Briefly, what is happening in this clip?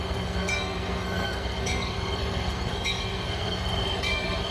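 MARC GP39H-2 diesel locomotive pulling in and standing close by. Its engine drones steadily.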